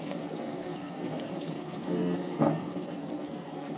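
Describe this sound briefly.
A small desktop fish-skinning machine runs with its water spray rushing steadily over the skinning roller and a steady motor hum beneath. There are several short, louder surges of splashing.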